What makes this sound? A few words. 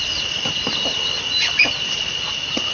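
chicken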